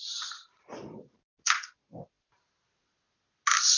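Scissors snipping through a wooden toothpick: a few short, crisp cutting sounds mixed with soft knocks as the blades and pieces are handled. A louder hissy breath comes near the end.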